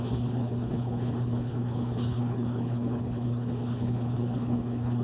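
Steady low machine hum, with a couple of faint brief clicks near the start and about one and a half seconds in.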